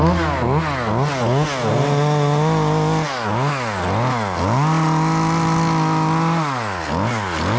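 Small Echo two-stroke chainsaw with a narrow carving bar, its throttle blipped in quick rises and falls about twice a second, then held at high revs while the chain cuts into wood. Near the end the revs dip and rise a few times more before steadying.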